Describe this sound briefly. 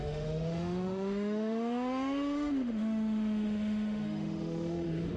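Honda CBR1000RR's inline-four engine under way.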